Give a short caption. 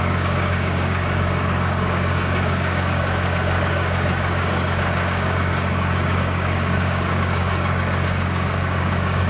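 A loader's engine running steadily at an even idle while its hydraulics slowly lift a strapped semi-truck radiator out of the engine bay.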